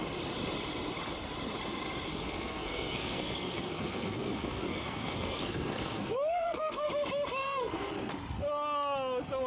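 Electric skateboard rolling fast on asphalt: loud wheel and wind rush with a faint steady high whine. About six and a half seconds in this gives way to a person's wordless whooping calls, a run of short rising-and-falling cries, and one more shout near the end.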